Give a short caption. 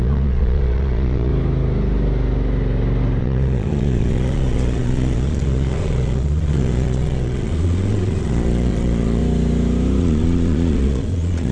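Polaris RZR Turbo S's turbocharged twin-cylinder engine heard from the cab.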